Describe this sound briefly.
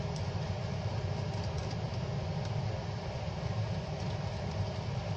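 A pot of thin khichuri boiling on the hob, heard as a steady rushing noise with a few faint pops.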